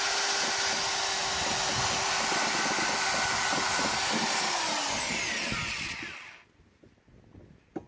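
Electric drill spinning a brass wire wheel brush against a cast iron part, rubbing a thin layer of brass onto it (hot brassing): a steady whir with wire scraping. The drill winds down and stops about four and a half to five and a half seconds in, followed by a few knocks as the casting is handled near the end.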